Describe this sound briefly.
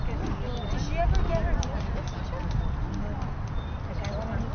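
Distant, indistinct voices of players and spectators around an outdoor soccer field, too far off to make out words, over a constant low rumble.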